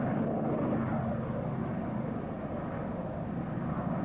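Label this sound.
helicopter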